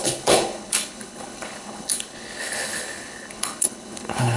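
Light clicks and taps of an opened iPhone 6S and its screen assembly being handled, the sharpest about half a second in, with a few more scattered through. A short low hum comes near the end.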